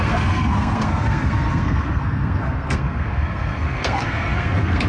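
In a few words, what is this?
ratchet wrench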